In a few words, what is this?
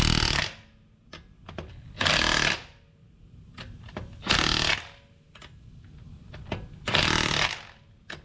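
impact wrench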